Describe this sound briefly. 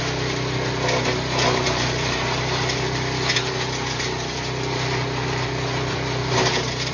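Kioritz KS50 engine-driven wood chipper-shredder, its Honda 5-horsepower single-cylinder engine running steadily under load while branches are fed in and chopped. Scattered sharp cracks and crunches of the wood breaking up sound over the steady engine.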